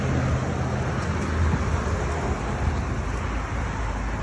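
Steady road traffic noise from cars passing on the street, mixed with low wind rumble on the microphone.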